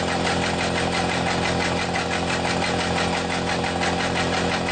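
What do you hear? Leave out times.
The engine of a 5-inch gauge Metre Maid miniature locomotive running steadily on the stand with its wheels turning and driving the axle pump, giving a fast, even mechanical beat over a steady hum.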